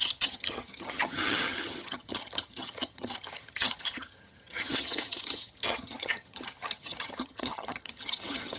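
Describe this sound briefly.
Close-miked biting into and chewing of marinated grilled beef short ribs (LA galbi), with many small wet mouth clicks and smacks.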